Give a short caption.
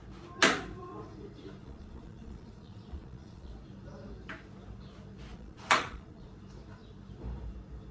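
Kitchen knife cutting through a squash and knocking down onto the cutting board.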